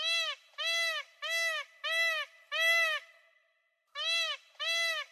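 Indian peafowl (peacock) giving a series of loud, short honking calls, each rising and falling in pitch. Five come in quick succession, then a short pause, then three more.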